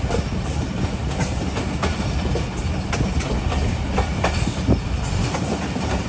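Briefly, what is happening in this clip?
Passenger train running along the track: a steady rumble of the carriage with wheels clattering over rail joints, full of irregular sharp clicks and knocks.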